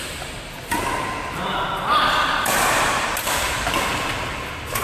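Badminton rackets striking a shuttlecock in a doubles rally: sharp smacks about one to two seconds apart, three of them, over the noise of the hall.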